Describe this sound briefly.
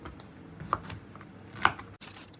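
Knife chopping on a cutting board.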